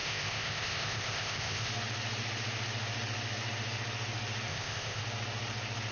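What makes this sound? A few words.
frying pan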